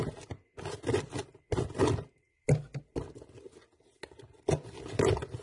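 Scissors snipping and cutting into a package: a run of short cutting and rustling sounds with one sharp click about two and a half seconds in. This is followed by longer rustling and scraping as the packaging is pulled open and handled.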